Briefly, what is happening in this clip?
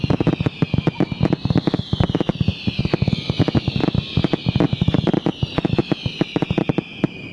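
Hand-fired fireworks mortars launching 3- to 6-inch shells in quick succession: dull muted launch thumps and dense crackling pops.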